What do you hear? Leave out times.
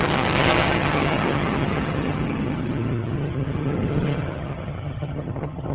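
Jet aircraft flying past.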